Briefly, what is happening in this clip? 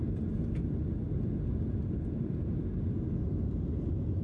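Steady low rumble of a Boeing 737-800's CFM56-7B turbofan engines and airflow, heard inside the cabin from a seat over the wing as the jet climbs after takeoff.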